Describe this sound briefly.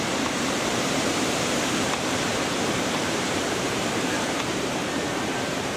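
Storm wind from Hurricane Irene rushing through birch and pine trees.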